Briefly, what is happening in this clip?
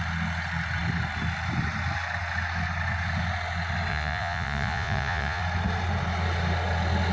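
Sonalika DI-50 RX tractor's diesel engine running steadily under load as it drives a rotavator through the soil.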